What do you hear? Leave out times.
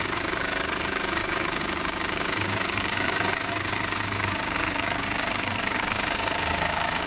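Jensen 60 toy steam engine running steadily under steam: a rapid, even mechanical rhythm over a constant hiss.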